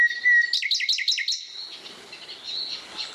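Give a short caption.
Several songbirds singing and calling together in leafy trees, a busy mix of high chirps, fast trills and whistled phrases.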